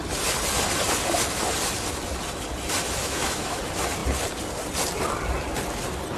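Forest ambience: a steady rustling hiss of leaves and undergrowth, broken by a few brief, louder rustles or crackles at irregular moments.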